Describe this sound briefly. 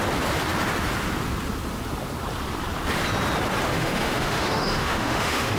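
Ocean surf.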